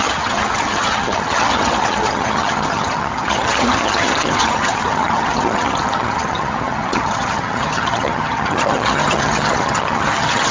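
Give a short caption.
Pool water sloshing and lapping as a swimmer swims breaststroke, with many short, sharp splashes from the strokes scattered throughout, over a faint steady low hum.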